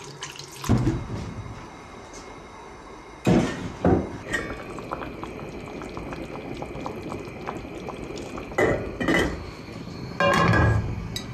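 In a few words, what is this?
water pouring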